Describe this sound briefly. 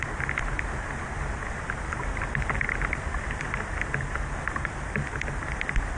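Rain pattering close to the microphone as many scattered light taps, with a few spells of low rumbling wind buffeting the microphone.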